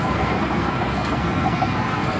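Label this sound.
car alarm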